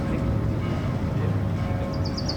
burg/wupper, steinweg: sesselbahn - the city, the country & me: under a supporting tower of a chairlift
rope of chairlift passes over the sheaves, church bells, singing bird
the city, the country & me: may 6, 2011
Solingen, Germany